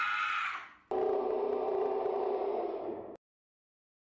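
A woman's high-pitched, held scream, about a second long, the second of two in a row. A lower, steady, loud sound of about two seconds follows and cuts off abruptly.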